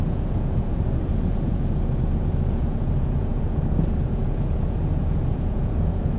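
Steady low rumble of engine and road noise heard from inside a moving car's cabin.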